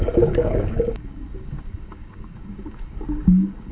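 Muffled underwater sound from a camera held just below the sea surface: water sloshing and gurgling around the housing. It changes abruptly about a second in, and there are short low tones near the end.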